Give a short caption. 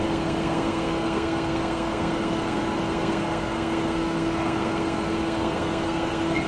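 Steady hum of running machinery.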